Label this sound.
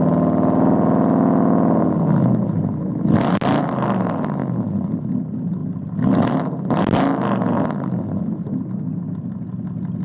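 truck exhaust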